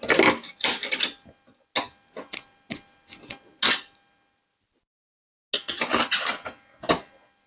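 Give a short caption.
Irregular clusters of short clicks, taps and scrapes: a hook tool working along the edge of a Corvette's rear window trim molding against the glass, prying for the hidden retaining clips.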